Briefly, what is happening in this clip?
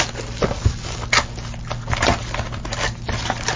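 Cardboard trading-card hobby box being opened and its wrapped card packs handled.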